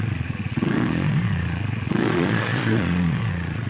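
CT100 motorcycle's 100 cc single-cylinder four-stroke engine being revved with repeated throttle blips. Its pitch rises and falls about twice, then eases back toward idle near the end.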